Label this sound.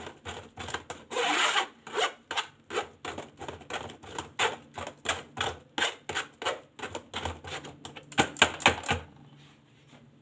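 sieve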